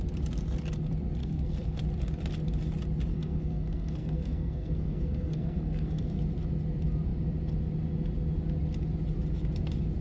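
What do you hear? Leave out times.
Steady low drone in an Airbus A320neo cabin before takeoff, with the engines running and a few constant hum tones under it; the level holds even with no spool-up.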